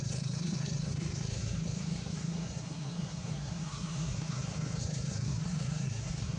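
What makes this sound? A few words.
vehicle engine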